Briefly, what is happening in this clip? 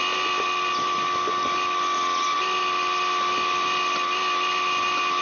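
Bandsaw running and cutting an end-grain wooden block, a steady mechanical whine with several held tones.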